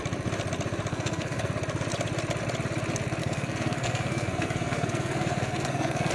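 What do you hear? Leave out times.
A small engine running steadily while on the move.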